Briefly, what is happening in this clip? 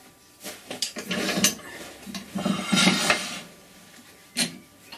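Metal clunks, clicks and scrapes from a wood lathe's tailstock and tool rest being slid along the lathe bed and clamped in place. The knocks come irregularly.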